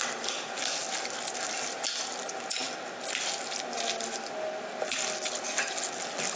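A metal utensil mixing cooked rice and beans with a raw egg in a glass bowl. The mixture squishes softly, and the utensil clinks sharply against the glass now and then, about seven times.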